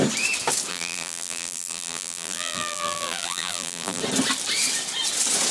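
Seven-week-old German Shepherd puppies whining and yipping at play: a few short high calls, then a longer held whine about two and a half seconds in that breaks into a quick rising and falling yelp.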